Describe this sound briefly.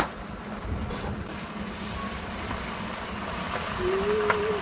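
Bacon frying in a pan with soy sauce and agave syrup poured over it, sizzling and bubbling as the glaze reduces.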